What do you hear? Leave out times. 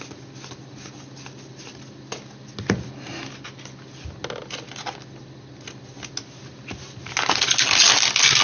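Trading-card pack wrappers from 2024 Topps Heritage Baseball being torn open and crinkled by hand, in two bouts.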